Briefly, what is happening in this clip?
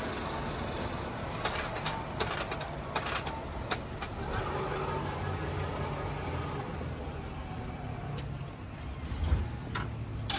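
Vending machine's delivery mechanism running: a steady low motor hum with scattered clicks and knocks as the boxed order is moved inside.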